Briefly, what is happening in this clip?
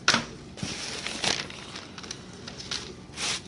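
Plastic bags and packing material being handled while a shipping box is unpacked: irregular crinkling and rustling in many short bursts.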